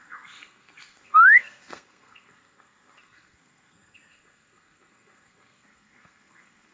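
A single loud whistle rising in pitch, about one and a half seconds in, followed by faint scattered bird chirps in the forest.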